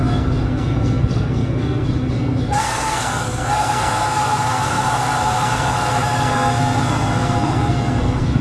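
Diesel commuter train standing at the platform, its locomotive engine running with a steady low drone. About two and a half seconds in comes a sudden rush of air, followed by a steady high whistling tone that lasts about five seconds.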